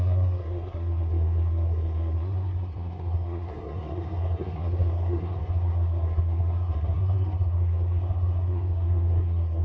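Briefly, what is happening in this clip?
A motor vehicle engine running steadily close by.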